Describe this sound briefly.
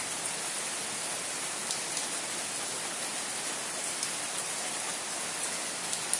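Steady rain falling, with a few single drop hits standing out.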